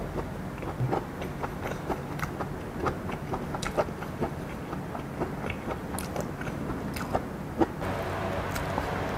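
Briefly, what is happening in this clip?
Close-up chewing of pan-fried Korean zucchini (aehobak-jeon).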